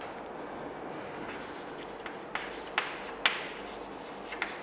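Chalk writing on a chalkboard: faint scratching strokes with about five sharp taps of the chalk against the board in the second half, the loudest about three and a half seconds in.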